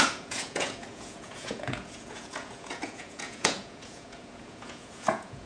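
Tarot cards being drawn from the deck and laid down on a wooden table: a few sharp snaps and taps with soft sliding between, the loudest just after the start and others near the middle and near the end.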